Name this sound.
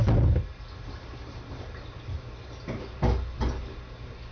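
knock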